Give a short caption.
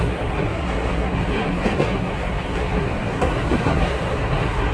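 Running noise inside a moving electric commuter train car: a steady rumble of wheels on the rails with a low hum for most of it.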